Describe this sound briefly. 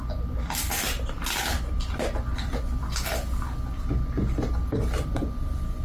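A Jindo dog crunching a dried chicken-foot treat.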